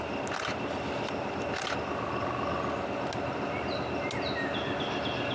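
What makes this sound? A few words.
bird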